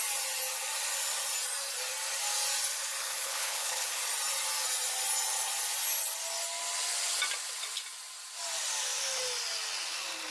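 Table saw running and ripping a board fed through with a push block. About three-quarters of the way through there is a sharp click, and then the blade winds down with a falling hum.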